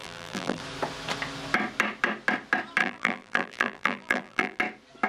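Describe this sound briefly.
Hammer driving a steel chisel into a log to strip its bark: repeated sharp knocks with a metallic ring, and bark cracking away.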